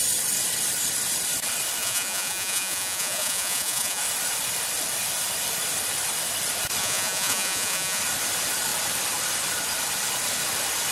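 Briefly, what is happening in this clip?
Horizontal band sawmill blade cutting lengthwise through a large hardwood block: a steady high hiss with faint whining tones.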